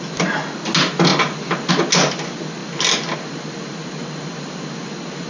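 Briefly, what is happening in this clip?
Irregular sharp clicks and knocks from exhaust parts being handled and fitted.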